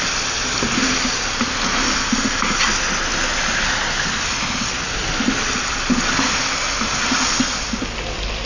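Chopped vegetables sizzling steadily in olive oil in a pot over medium heat as they sweat down. A few light clicks come from the wooden spoon stirring them against the pot.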